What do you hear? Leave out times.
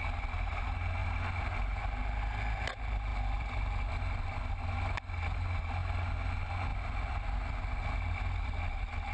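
Motorcycle riding slowly, a Cagiva Elefant 900 whose air-cooled Ducati V-twin runs steadily under a heavy low rumble of wind and tyre noise on the microphone.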